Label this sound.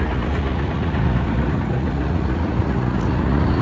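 vehicle engine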